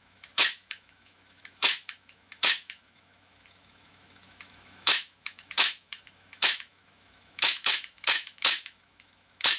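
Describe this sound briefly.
WE Glock 34 gas-blowback airsoft pistol firing 0.2 g BBs on WE gas, about twenty sharp shots with the slide cycling on each.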